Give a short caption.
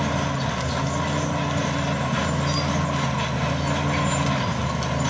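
Crawler bulldozer working under load as it clears brush.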